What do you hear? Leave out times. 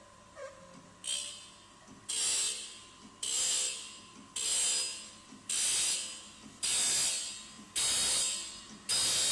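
Semi-automatic circular saw blade sharpener grinding the blade tooth by tooth.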